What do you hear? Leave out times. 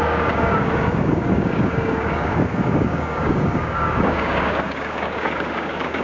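A machine's engine running steadily.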